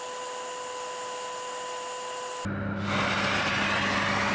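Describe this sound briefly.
Samsung 1600W vacuum cleaner running, heard from inside its dust compartment.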